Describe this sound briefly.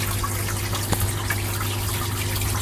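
Water trickling and splashing in a fry tub over the steady low hum of a small submerged aquarium filter pump, with an occasional small click.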